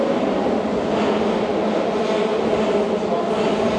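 Keihan 6000 series electric train pulling into the station, running with a steady whine over a rumbling roll, with a hiss that swells about once a second as it slows on approach.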